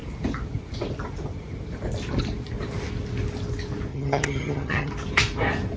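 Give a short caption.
Small dog grooming a tabby cat at close range.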